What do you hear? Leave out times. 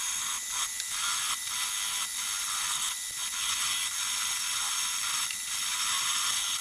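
A wire wheel brush spinning in a drill press scrubs a steel vice part clean, making a steady scratchy hiss.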